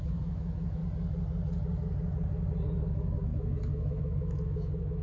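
2006 Chevrolet Monte Carlo SS's 5.3-litre LS4 V8 idling, heard at the exhaust tip as a loud, steady, deep rumble.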